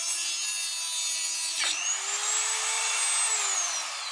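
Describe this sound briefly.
A Dremel rotary tool with a thin 409 cut-off wheel starts up and runs with a steady high whine.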